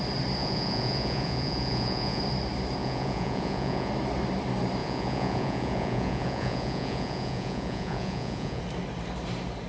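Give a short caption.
Cabin noise of an Alstom Metropolis C830 metro train running between stations.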